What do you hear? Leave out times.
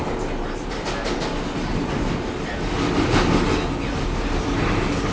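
Inside a New York City subway R142A car on the move, with its air conditioning off: steady running noise with irregular knocks and clacks from the wheels over the track.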